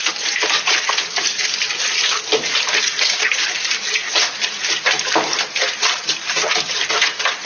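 Cylindrical stone pestle turned by hand in a traditional stone grinder (aattukal), crushing raw shallots and garlic for masala: a dense, continuous run of stone scraping and crunching clicks.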